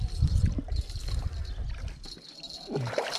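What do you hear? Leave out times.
Water splashing as a small hooked carp is reeled in to the creek bank, over a low rumble of wind on the microphone. A steady high insect buzz runs throughout.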